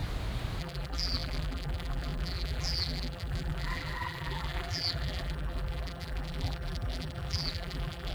in the morning, Chicken sounds, Chirp